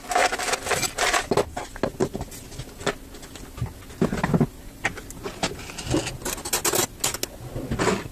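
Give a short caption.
Irregular clicks, knocks and short clattering of small objects being handled, with several louder bursts of clatter.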